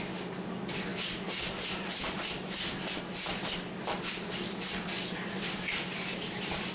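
Rhythmic rubbing or scraping strokes, about three a second, starting about half a second in, over a steady low hum and hiss.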